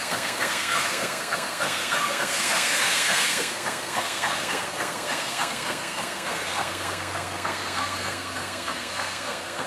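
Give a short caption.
White Pass & Yukon Route steam locomotive No. 73, a 2-8-2, working a passenger train at low speed.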